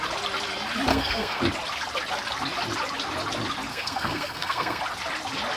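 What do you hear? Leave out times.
Steel hammer driving nails into round wooden poles.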